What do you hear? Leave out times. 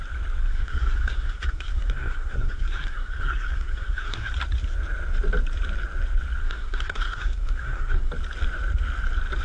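Double scull being rowed.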